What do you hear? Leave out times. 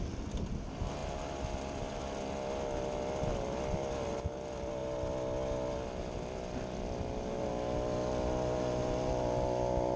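Vintage moped's small two-stroke engine running under way.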